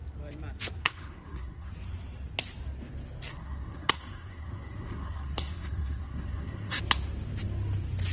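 Sharp taps of a shuttlecock being kicked back and forth, one every second or two, some in quick pairs, over a steady low rumble.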